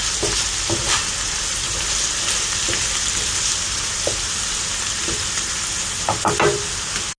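Chopped onion and grated carrot sizzling steadily in oil in a skillet, stirred with a wooden spatula that scrapes and taps against the pan, with a few sharper taps near the end.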